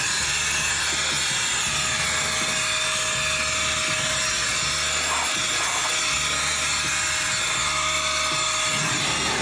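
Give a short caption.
ICANZUO TAD06 cordless battery air duster running continuously, blowing dust off a car's dashboard and door panel. It gives a steady rushing hiss of air with a constant whine from its motor and fan.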